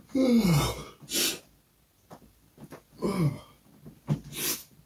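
A man yawning twice as he stretches awake in bed: each yawn slides down in pitch and is followed by a short breath out.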